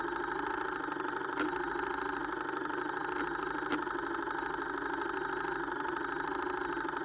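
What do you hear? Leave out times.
Harley-Davidson Street Rod 750's V-twin engine idling steadily.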